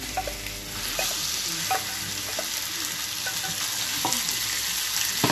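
Marinated chicken pieces sizzling as they go into a hot pan of olive oil, the sizzle swelling about half a second in as more chicken lands. A few short knocks come from a spatula scraping the chicken out of its dish and stirring it in the pan.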